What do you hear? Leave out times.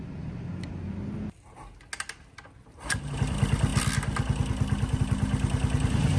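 Kick-starting a 1985 Yamaha SR single-cylinder four-stroke motorcycle: a few short knocks and clatters.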